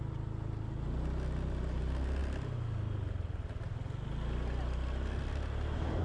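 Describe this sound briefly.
Motor scooter engine running while riding, with wind rushing on the microphone.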